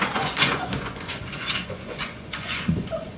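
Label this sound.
puppy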